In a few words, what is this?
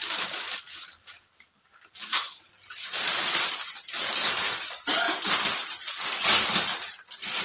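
plastic wrapping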